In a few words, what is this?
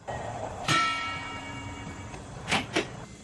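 jar lid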